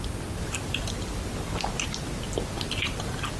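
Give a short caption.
Wet mouth sounds close to a microphone: soft, irregular clicks and smacks of tongue, lips and saliva, scattered unevenly with a few louder ones.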